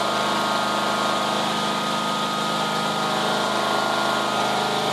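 Kawasaki FH661V 22 hp air-cooled V-twin engine on a zero-turn mower running steadily at idle, throttled all the way down.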